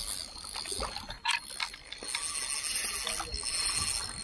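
Ryobi HPX 1000 spinning reel being cranked on a lure retrieve, a light mechanical whir with a few small clicks, over small waves lapping against shore rocks.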